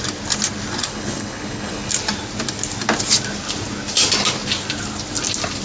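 Light, scattered clicks and small metal taps as a feeler gauge is worked between the intake rocker arm and valve stem of a 125 cc ATV engine, checking the valve clearance. A faint steady hum sits underneath.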